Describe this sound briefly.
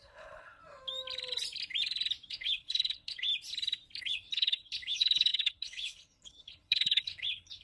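Female prenjak calling in rapid runs of sharp, high chirps.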